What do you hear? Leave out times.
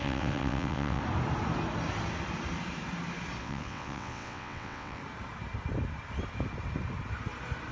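Sydney Trains electric suburban train pulling away from the platform. Its traction motors whine, rising slightly in pitch as it accelerates, over a rumble of wheels that fades as it draws away.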